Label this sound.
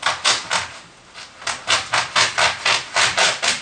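knife cutting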